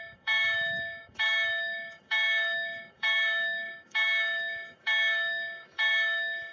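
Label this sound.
crossing bell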